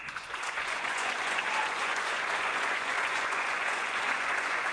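Theatre audience applauding at the end of an opera aria, a dense, steady clapping.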